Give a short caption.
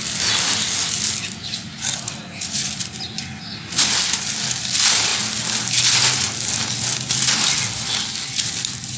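Dry, powdery sand-cement mix crumbling in the hands: lumps squeezed and broken apart with gritty crunches, and a steady sandy rustle as the powder falls away.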